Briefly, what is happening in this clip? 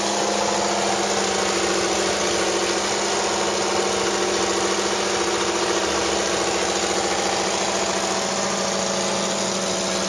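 Mercedes-Benz W196 Grand Prix car's 2.5-litre straight-eight engine idling steadily while it warms up.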